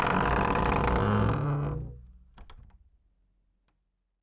Sound effects > Objects / House appliances
Old cave door (opening side) XY - closing 1
Subject : Door sounds opening/closing Date YMD : 2025 04 22 Location : Gergueil France Hardware : Tascam FR-AV2 and a Rode NT5 microphone in a XY setup. Weather : Processing : Trimmed and Normalized in Audacity. Maybe with a fade in and out? Should be in the metadata if there is.
closing, Dare2025-06A, Door, FR-AV2, hinge, indoor, NT5, oneshot, Rode, Tascam, XY